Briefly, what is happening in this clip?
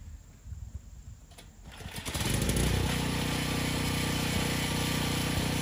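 Small portable gasoline generator being pull-started: a few short tugs.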